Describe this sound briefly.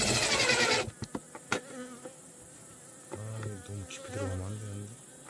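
Honeybees buzzing around the hive, with three short whirring bursts from a cordless screwdriver driving screws into the hive's wooden front.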